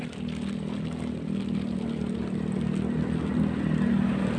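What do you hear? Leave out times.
A motor engine drones steadily, growing gradually louder as if a vehicle is approaching, over a low rush of falling water.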